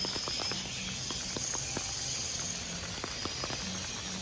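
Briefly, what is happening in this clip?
Steady light rain falling on a paved walkway and dense foliage, with scattered close raindrops tapping sharply and irregularly. Faint high insect-like chirring comes and goes behind it.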